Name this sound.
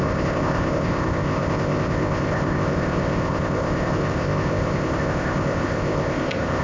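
hum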